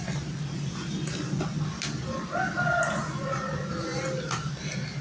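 A rooster crowing faintly, one call beginning about halfway through and lasting about two seconds. A few soft clicks of a metal spoon against rice and paper food wrapping.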